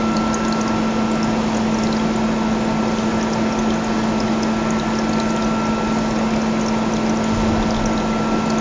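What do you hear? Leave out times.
Aquarium hang-on-back filter pouring its outflow into the tank in a continuous splashing trickle, over a steady hum.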